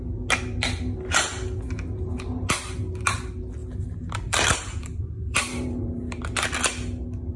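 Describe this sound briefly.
Heckler & Koch P30 pistol, fitted with a Gray Guns short reset kit, being worked by hand: about a dozen sharp metal clicks and clacks, irregularly spaced, some in quick pairs.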